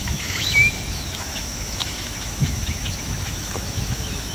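Outdoor ambience: a steady high insect drone and a few short bird chirps over a low rumble, with a soft thump a little over halfway.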